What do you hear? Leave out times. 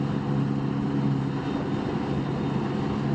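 Deutz-Fahr 5690 HTS combine harvester running steadily under load while cutting barley: a constant engine drone over the whir of its header and threshing machinery.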